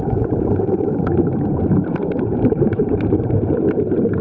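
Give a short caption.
Underwater ambience picked up by a submerged camera: a steady, muffled rush of moving water with scattered faint clicks.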